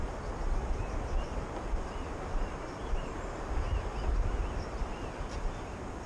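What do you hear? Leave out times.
Footsteps and low thumps from walking a dirt forest trail with a kayak on the shoulder, picked up by a head-mounted camera.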